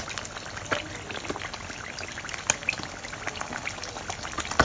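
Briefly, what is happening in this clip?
Eggs frying in hot oil in a pan: a steady sizzle with frequent sharp pops and crackles, a few of them louder.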